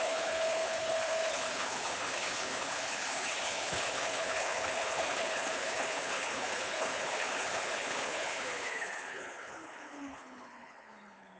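Dyson vacuum cleaner running with its hose and brush tool, a steady suction drone with a brief louder rattle just after the start. About eight seconds in it is switched off and the motor winds down, its whine falling in pitch as the noise fades.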